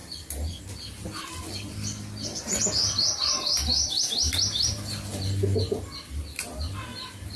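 A small bird singing a rapid, high trill of evenly spaced short notes for about two seconds, starting about two and a half seconds in, with scattered faint chirps, a few sharp clicks and a low steady hum around it.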